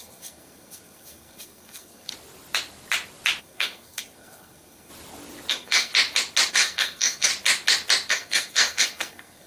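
Percussive hand-massage strokes with the palms pressed together, making crisp clapping clicks. A few scattered strikes come first, then a quick, louder run of about fourteen at roughly four a second.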